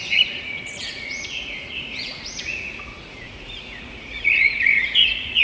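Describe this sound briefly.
Small birds chirping in quick, repeated rising-and-falling notes.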